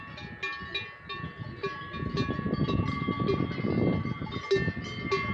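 Cowbells on a grazing herd of cattle clanking and ringing together, many overlapping tones struck at irregular intervals. A low rushing noise swells up under them in the middle.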